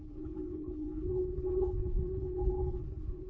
Portesham, Dorset, UK - Singinggate
Recording of wind blowing through open ends of steel tubes in farm gate. SDRLP project funded by The Heritage Lottery Fund